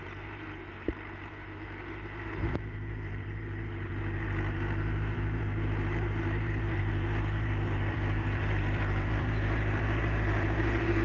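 Ursus C-360 tractor's four-cylinder diesel engine running steadily as it pulls a plough through stubble, growing louder as the tractor comes closer.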